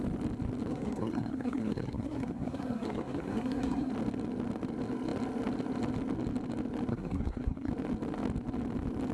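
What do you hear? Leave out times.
Steady engine drone at an even, unchanging pitch, as of a motor vehicle running at constant speed, mixed with road and wind noise.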